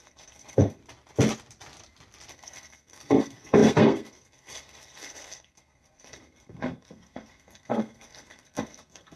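Small plastic bags of hinge hardware being handled, crinkling in irregular short bursts, loudest about three seconds in.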